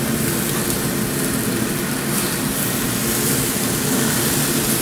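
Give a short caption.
Barbecue-sauced pork ribs sizzling steadily on a stovetop grill grate, over a steady low hum.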